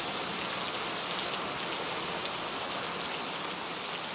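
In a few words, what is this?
rain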